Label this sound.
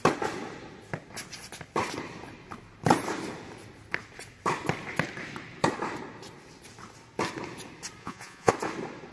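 tennis ball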